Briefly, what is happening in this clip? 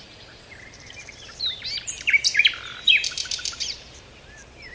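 Songbirds singing.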